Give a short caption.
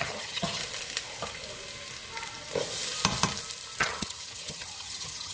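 Chopped red onion sizzling as it fries in a hot nonstick pot, with several sharp knocks and scrapes from a spatula as more onion is pushed in and stirred.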